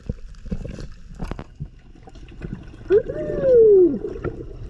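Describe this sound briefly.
Underwater sound on a reef.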